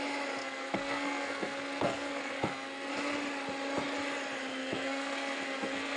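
Electric hand mixer running steadily, its beaters beating cake batter in a stainless steel bowl. Irregular clicks and knocks sound over it as the beaters and a spatula strike the bowl, the loudest about two seconds in.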